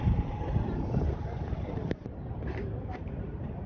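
Low, uneven outdoor rumble with faint voices in the background, and one sharp click about two seconds in.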